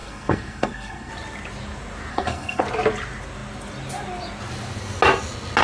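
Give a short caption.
Scattered clinks and knocks of metal cookware: a spoon against a steel pressure cooker pot.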